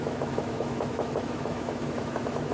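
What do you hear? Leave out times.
Dry-erase marker drawing on a whiteboard: faint, irregular short squeaks and taps of the marker tip, over a low steady hum.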